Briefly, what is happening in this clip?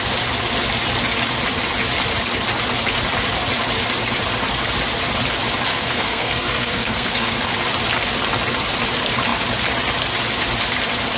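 Copperas Falls, a thin waterfall, pouring steadily onto flat rock and a shallow pool, with water dripping and splashing close by from a rock overhang. A constant, even rush with no change.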